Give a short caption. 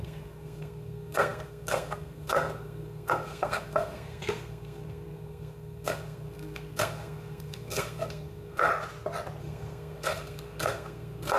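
Steel cleaver chopping red chillies and shallots on a wooden cutting board: sharp knocks coming in quick runs of two to four, with short pauses between runs.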